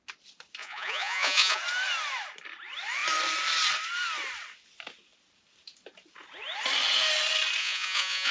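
Small cordless electric chainsaw cutting through bamboo stems in three bursts. Each time the motor whine rises as it spins up and falls away as it is released.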